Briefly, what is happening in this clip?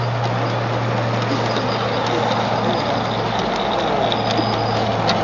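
16 mm scale live-steam garden railway train running past, a steady hiss and rumble.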